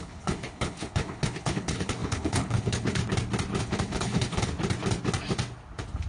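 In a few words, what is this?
punching bag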